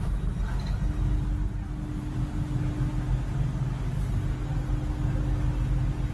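Steady low rumble with a constant hum from a train standing in the station with its equipment running.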